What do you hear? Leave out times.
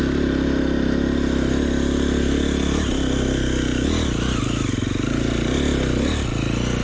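KTM EXC 350 single-cylinder four-stroke engine.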